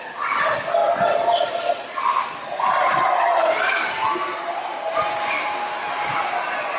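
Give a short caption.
Basketball game sound.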